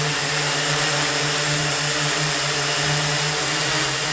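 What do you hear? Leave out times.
Multirotor drone's electric motors and propellers running, heard from a camera mounted under the frame: a steady whir with a thin high whine.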